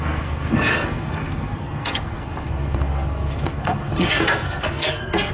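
Sharp clicks and short metallic knocks from hand work on a brake line under a school bus chassis, bunched together in the second half. A steady low rumble runs beneath them.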